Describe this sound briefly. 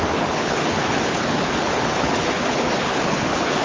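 Steady, even hiss of outdoor background noise.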